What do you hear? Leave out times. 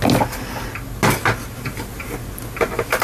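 Irregular clicks and light knocks, about eight of them, from computer hardware, plugs and cables being handled.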